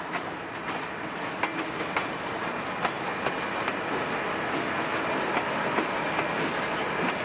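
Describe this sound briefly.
A passenger train's coaches and trailing diesel locomotive roll past at close range: a steady rolling noise of wheels on rail, with frequent sharp clicks as the wheels cross rail joints.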